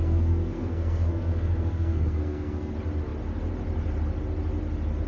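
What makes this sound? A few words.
boat engine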